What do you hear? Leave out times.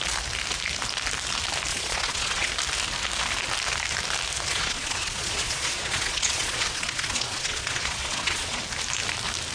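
Dry grass and scrub burning, a dense steady crackle of many small pops.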